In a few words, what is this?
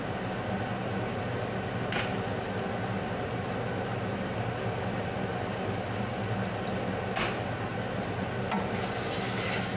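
cookware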